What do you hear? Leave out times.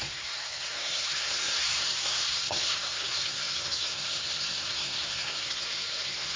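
Curry paste and onion sizzling in a hot wok as raw chicken pieces are added and stirred through the sauce.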